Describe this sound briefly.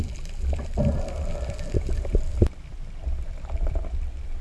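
Underwater water noise at a spearfisher's camera during a descent.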